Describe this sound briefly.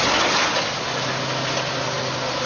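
LNG-powered 1994 WhiteGMC garbage truck working an Amrep rail-arm automated loader.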